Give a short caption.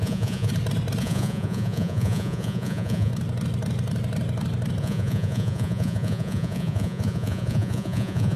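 Harley-Davidson air-cooled V-twin engine of a custom chopper running on the stand at a steady idle, with a few brief throttle rises.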